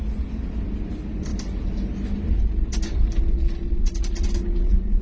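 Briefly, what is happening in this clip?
Diesel engine of an automatic intercity coach heard from inside the cabin as the bus moves slowly in traffic: a steady low rumble whose pitch rises and falls gently, with scattered clicks and rattles.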